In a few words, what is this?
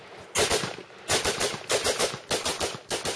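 rifle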